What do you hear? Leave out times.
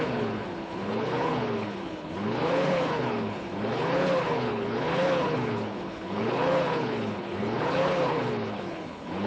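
1967 MG Midget's BMC A-series four-cylinder engine, heard from outside the car, revved over and over.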